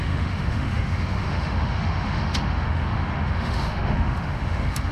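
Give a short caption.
Wind buffeting an action-camera microphone: a steady low rumble.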